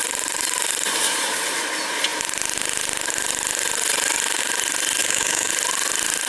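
A 16-ounce steel hammer striking a tightly compacted aluminum foil ball on a cutting board in a rapid, even run of sharp metallic taps, so fast they blur together. The tapping eases off briefly a little after a second in, then resumes at the same pace.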